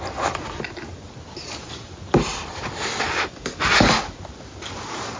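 Soft handling noises of an iPad Pro and its cardboard box: light rubbing and scraping with a few sharp taps, the loudest a knock about three and a half seconds in.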